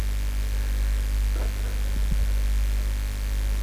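A steady low hum, with a few faint soft knocks about one and a half seconds in.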